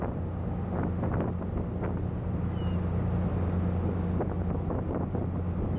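A boat's engine running steadily at cruising speed, with gusts of wind buffeting the microphone over it.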